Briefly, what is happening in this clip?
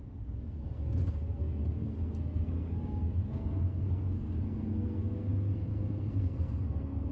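Engine and road noise heard from inside a moving road vehicle: a steady low rumble.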